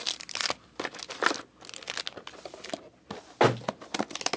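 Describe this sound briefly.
Wrapping and cardboard packaging of Panini Prizm Draft Picks hobby card boxes being torn open and crinkled by hand, in irregular rustles and sharp crackles.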